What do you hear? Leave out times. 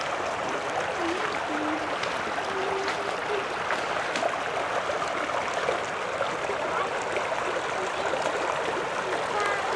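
Shallow creek running over stones, a steady rushing of water.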